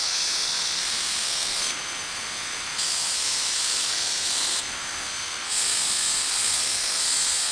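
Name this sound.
aerosol can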